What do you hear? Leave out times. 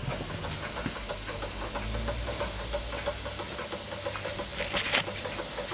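Jensen Model 70 electrically heated model steam engine running slowly under steam: a quick, even ticking of the little cylinder and flywheel over a steady hiss of steam, part of it leaking from the top of the sight glass, whose bolt holes are worn.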